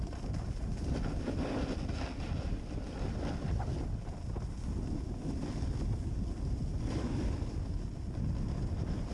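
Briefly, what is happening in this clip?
Wind buffeting the microphone of a camera carried downhill at skiing speed: a steady, loud low rush. Now and then the edges scrape and hiss on packed snow through the turns.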